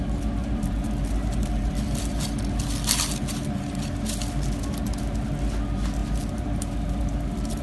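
Pet rabbits chewing leaves and stems pulled from a pot, a rapid, irregular crunching and rustling close up, with a louder crunch about three seconds in. A steady low hum runs underneath.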